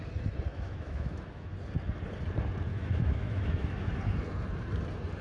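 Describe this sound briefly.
Wind buffeting the microphone of a phone carried on a moving bicycle, over a steady low rumble, with a few sharp knocks and rattles.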